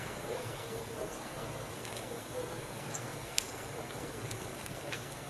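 Eurasian nuthatch tapping at pine bark with its beak while hanging head-down on the trunk: a few sharp, sparse taps, the loudest about halfway through, over faint forest ambience. Faint high bird peeps sound now and then in the background.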